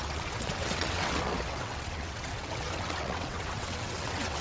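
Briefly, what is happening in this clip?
Ocean surf: waves breaking and washing up a beach, a continuous rushing noise that swells and ebbs.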